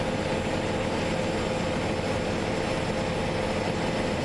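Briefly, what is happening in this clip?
Steady engine and road noise of a running car, heard from inside the cabin.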